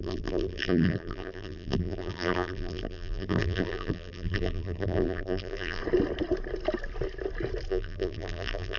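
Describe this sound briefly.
Underwater sound picked up by a submerged camera: a steady muffled rush of water, scattered with small clicks and knocks.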